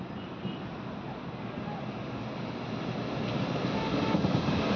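Indian Railways diesel locomotive approaching along the line. Its engine and wheel noise grows steadily louder in the last couple of seconds as it draws close.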